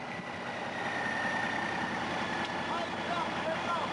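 Fire engine's diesel engine idling steadily, heard close to its exhaust outlet, with a faint high tone over it.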